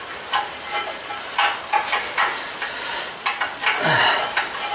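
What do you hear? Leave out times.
Metal hand tools and bolts clinking and scraping irregularly against a riding mower's engine as the exhaust is fitted by hand, with short sharp clinks, some ringing briefly.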